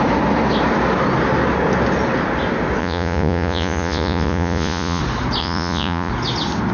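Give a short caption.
Small birds chirping over and over in short high notes, with a few sliding whistled calls, over a steady low background rumble.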